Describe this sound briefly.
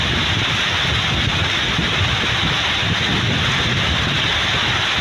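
Heavy storm rain pouring steadily onto trees and ground.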